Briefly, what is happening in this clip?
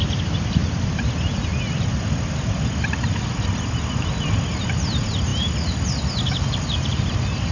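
Outdoor ambience.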